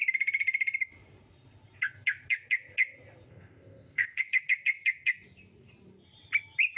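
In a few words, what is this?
bulbul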